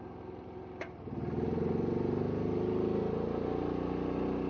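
Predator 9500 inverter generator's 459cc engine running; a switch clicks about a second in, and the engine speeds up and runs louder, rising for about two seconds and then holding steady, as it takes on a heavy heater load of about 7 kW.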